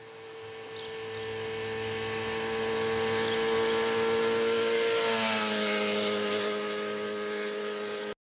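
Motorcycle engine approaching at speed, growing louder, then passing by: its pitch drops suddenly about four and a half seconds in and stays lower as the bike speeds away. This is the Doppler effect.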